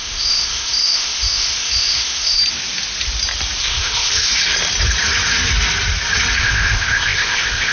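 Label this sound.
diesel engine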